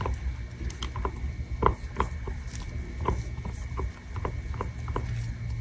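A silicone spatula stirring cold-process soap batter in a plastic measuring cup: faint, irregular taps and scrapes against the cup's sides.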